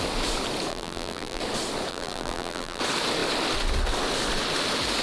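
Ocean surf washing steadily onto a beach, with wind buffeting the microphone in low rumbling gusts, strongest about three and a half seconds in. A short sharp click right at the start.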